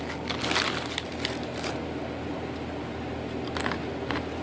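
A person crunching and chewing a pretzel piece from a Flamin' Hot snack mix: a run of crisp crunches over the first two seconds, then a few fainter ones.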